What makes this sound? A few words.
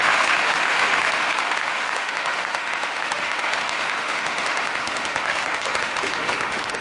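audience applause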